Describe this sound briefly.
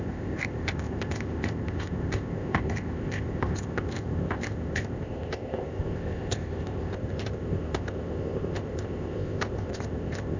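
Hand ratchet and ratcheting wrench clicking in quick runs as bolts are turned, over a steady background hum.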